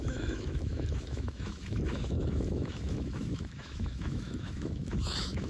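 Strong wind buffeting the phone's microphone, a rough, gusting low rumble that rises and falls in level, with a short sharper burst a little after four and a half seconds in.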